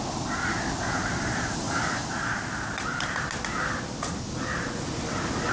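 Crows cawing repeatedly, short rough calls about twice a second, with a quick run of five sharp clicks about two and a half seconds in.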